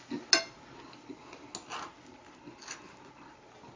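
A fork clinking and scraping against a dinner plate: one sharp clink about half a second in, then a few faint taps and scrapes.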